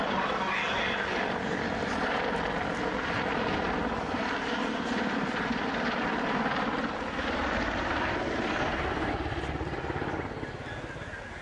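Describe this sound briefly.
Boeing AH-64D Apache attack helicopter flying a display, the rotor and twin turboshaft engines running loud and steady.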